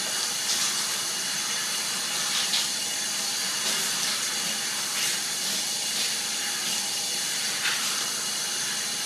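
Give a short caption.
Thin stream of water running from a bathtub faucet, a steady hiss, with scattered short ticks and splashes as the stream hits the bird and the tub.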